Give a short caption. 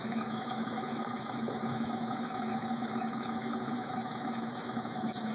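Bathroom sink faucet running, water splashing into the basin.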